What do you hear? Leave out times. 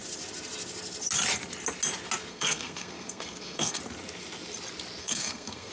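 Metal wok spatula striking and scraping a steel wok while stir-frying chicken in sauce.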